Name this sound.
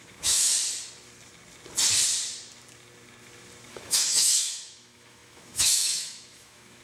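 breathing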